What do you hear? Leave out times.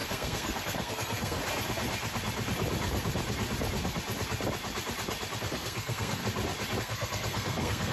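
Passenger train running on the track at speed, its wheels clattering rapidly over the rails over a steady low rumble.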